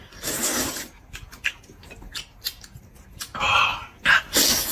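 Wide huimian noodles being slurped from a bowl of broth: a short slurp about half a second in and two louder slurps near the end, with small mouth and chopstick clicks of eating between them.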